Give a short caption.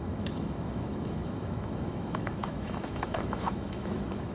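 Hair-cutting scissors snipping through thick hair in scattered sharp clicks.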